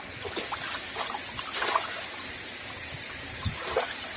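River water splashing and dripping as a nylon fishing net is hauled up out of the water by a man wading in it, in irregular small splashes with a few louder ones, the sharpest near the end.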